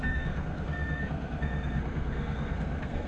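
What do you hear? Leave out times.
Truck's reversing alarm giving a steady run of short high beeps over the diesel engine's low running.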